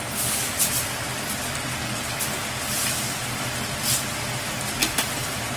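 Steady low hum of a kitchen exhaust fan, with a few faint pops and crackles from pork frying in a pan on a gas stove.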